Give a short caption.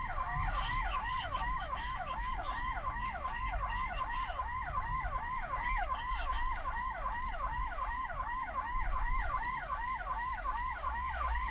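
Emergency vehicle siren on a fast yelp.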